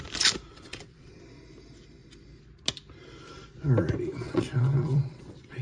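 Trading-card pack wrapper crinkling briefly as it is handled, then a quiet stretch broken by one sharp click about two and a half seconds in. A man's voice murmurs near the end.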